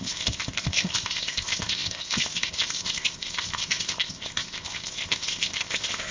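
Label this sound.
frying fish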